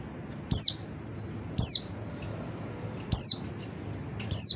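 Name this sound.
white-eye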